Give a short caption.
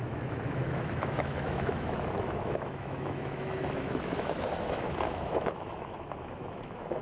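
4x4 vehicles driving slowly over a gravel track: a steady rush of tyres crunching on gravel and wind.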